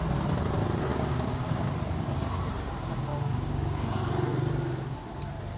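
Motorcycle engine running close by, its hum dropping away near the end. A single sharp click comes just before the end.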